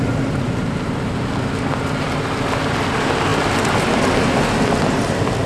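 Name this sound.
truck engine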